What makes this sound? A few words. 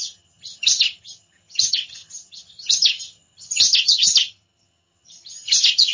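prinia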